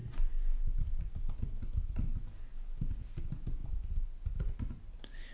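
Typing on a computer keyboard: a run of quick, irregular keystrokes.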